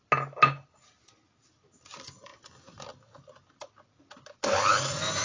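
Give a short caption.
Electric hand mixer running with its beaters in a bowl of buttercream frosting as icing sugar is beaten in; its motor whine wavers in pitch as the load changes.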